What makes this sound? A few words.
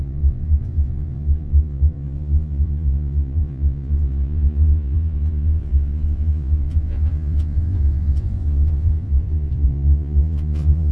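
SUV engine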